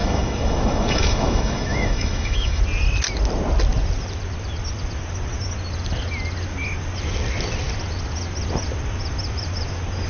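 Small birds chirping now and then over a low rumble of wind and handling on the microphone while a light spinning rod is cast. One sharp click comes about three seconds in, and the rumble drops away about a second later.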